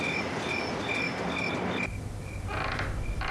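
Night-time cricket chirping, a short high chirp repeated about twice a second over a steady hiss. The chirping and hiss drop away about one and a half seconds in, and a fuller sound builds near the end.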